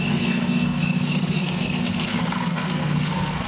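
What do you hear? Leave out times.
An engine running steadily.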